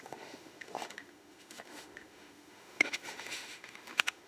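Light handling noises: a few short taps and knocks of a doll and small toy props being moved about on a miniature table, over a faint low hum.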